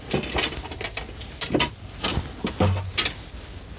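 Hickory-shafted golf irons knocking and clinking against one another as one is lifted out of the set: a series of light, irregular knocks with some rustling handling noise.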